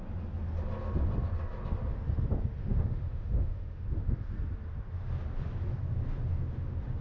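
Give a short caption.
Gondola cabin travelling along its haul rope.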